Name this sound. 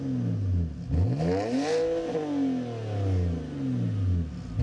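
car exhaust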